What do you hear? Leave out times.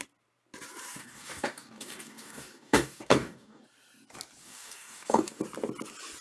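Trading-card hobby boxes being unpacked by hand: cardboard shifting and knocking, and plastic shrink-wrap crinkling and tearing as it is peeled off a box, in irregular rustles and taps.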